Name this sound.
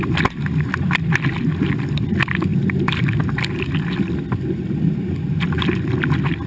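water splashing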